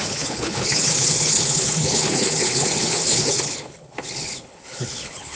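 Axial RC rock crawler's electric motor and gear drivetrain whining steadily under load as it climbs over rock, stopping abruptly about three and a half seconds in. Softer, uneven sound and a few small clicks follow.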